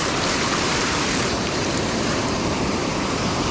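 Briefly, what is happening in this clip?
Ocean surf breaking and washing up a sandy beach, a steady rush of water with wind on the microphone.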